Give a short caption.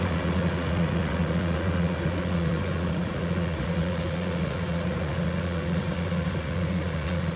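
Kubota DC-105X combine harvester's diesel engine running steadily while it harvests rice.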